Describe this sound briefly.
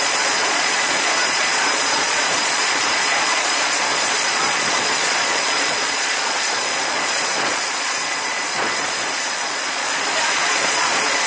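Steady jet-engine noise on an aircraft carrier's flight deck: an even, loud hiss with a thin high whine over it.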